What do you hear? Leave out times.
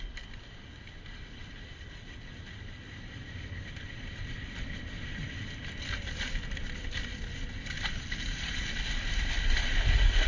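Steel runners of a Flexible Flyer sled scraping over an icy road. The scraping starts suddenly, with scattered clicks and knocks, and grows louder as the sled picks up speed.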